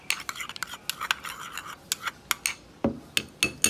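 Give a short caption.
Metal spoon stirring and scraping against a ceramic bowl as it mixes a thick mayonnaise-and-ketchup sauce.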